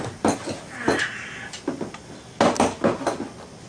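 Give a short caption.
Irregular clatter of objects being handled.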